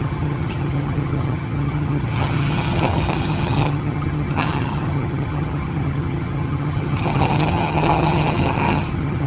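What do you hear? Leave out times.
A man snoring loudly in deep sleep, lying on his back with his mouth wide open so that his soft palate and uvula vibrate.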